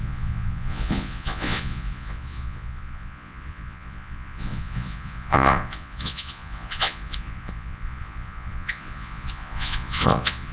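Objects being handled and set down on a wooden workbench: a sharp knock about five seconds in, the loudest sound, a smaller knock near the end, and scattered small clicks and rustles over a low room hum.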